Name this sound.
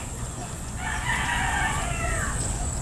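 rooster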